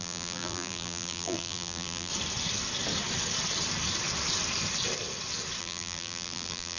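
Slices of salt pork sizzling steadily in a pan over a wood fire, the fat frying with a continuous hiss.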